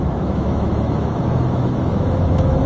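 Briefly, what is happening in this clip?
Bus engine and road noise heard from inside the moving vehicle.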